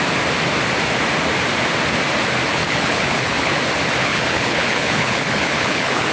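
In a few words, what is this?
rain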